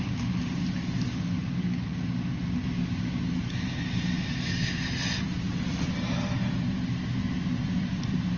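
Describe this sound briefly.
Steady low background rumble that holds at one level throughout.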